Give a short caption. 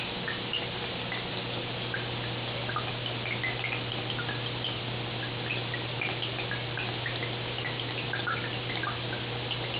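Aquarium filter running: a steady low hum with irregular small drips and bubble pops of water throughout.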